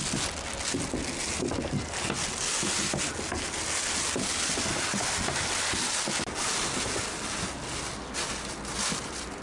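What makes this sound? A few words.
plastic bag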